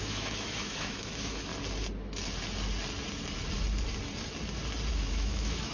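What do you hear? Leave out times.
Stick (arc) welding: the electrode's arc crackles and sizzles steadily as the rod burns onto the steel.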